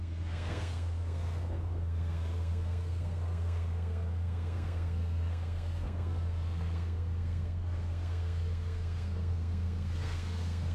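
Boat running at speed through wind-driven chop: a steady low engine drone under the rush of the hull slapping waves and spray, with heavy wind noise on the microphone. The drone cuts off abruptly just before the end.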